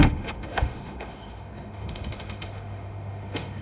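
A door's metal lever handle and latch clunking as the door is opened: one loud clunk at the start, a second knock a little under a second in, then a few lighter clicks, with one more click near the end.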